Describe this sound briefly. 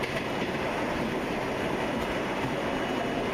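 R32 subway train running through an underground tunnel: a steady, loud rumble and clatter of wheels on the rails.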